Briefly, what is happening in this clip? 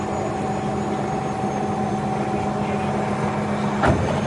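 Medium-duty truck's diesel engine running at idle, heard from inside the cab as a steady hum.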